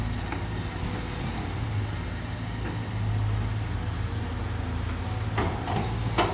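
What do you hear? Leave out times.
Caterpillar hydraulic excavator's diesel engine running with a steady low hum as the machine digs and swings its boom.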